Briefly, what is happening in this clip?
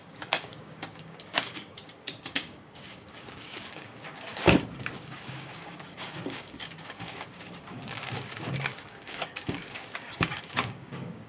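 Packaging being handled: polystyrene foam packing pieces rubbing and knocking and plastic wrap crinkling as a boxed car armrest is unpacked.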